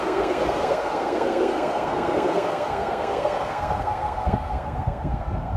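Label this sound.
steam train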